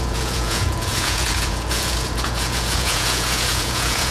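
Clear plastic packaging bag crinkling as a boxed speaker is handled, with scattered crackles and one sharp click near the end, over a steady low electrical hum.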